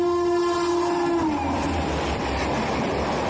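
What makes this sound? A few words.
train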